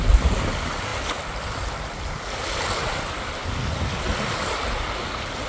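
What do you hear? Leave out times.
Small freshwater lake waves breaking gently and washing up onto a sandy beach, a steady wash of surf. Wind buffets the microphone in uneven low gusts.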